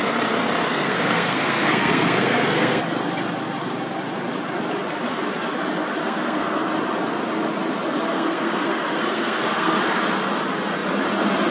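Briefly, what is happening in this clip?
Heavy Scania diesel tractor-trailer trucks hauling heavy equipment on low-loader trailers drive past: engines running and tyres rolling on the road, with a motorcycle passing among them.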